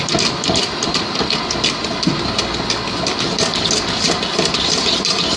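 Wire whisk clattering and scraping rapidly against a stainless steel bowl, whisking egg whites and sugar over a double boiler to dissolve the sugar.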